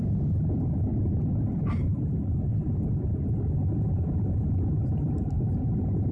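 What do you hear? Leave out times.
Steady low roar of a four-engined Boeing 747 in flight, heard inside the passenger cabin: engine and airflow noise with a faint steady tone and a few brief clicks.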